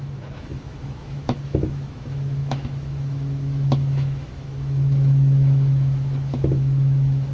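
Pencil drawing on paper, with about five sharp ticks as the pencil point strikes the sheet, over a steady low hum.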